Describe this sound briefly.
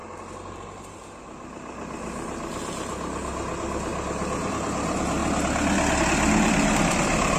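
A bus drives past close by.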